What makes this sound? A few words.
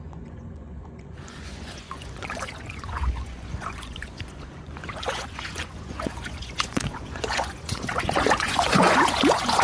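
water splashing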